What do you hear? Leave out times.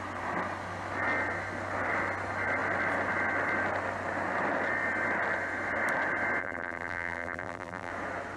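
Emergency Alert System test heard over an AM radio's speaker.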